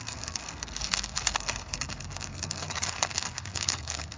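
Small clear plastic packet of gold sequins crinkling as it is squeezed and shaken to pour the sequins out, a dense run of small clicks and rustles.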